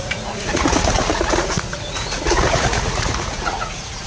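Rooster giving two low, rolling clucks, each about a second long, the second starting a little past the middle.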